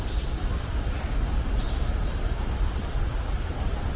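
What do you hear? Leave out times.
Outdoor garden ambience: a steady low background rumble.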